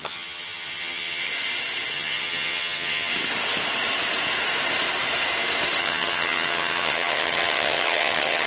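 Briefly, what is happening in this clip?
Loaded freight train rolling past.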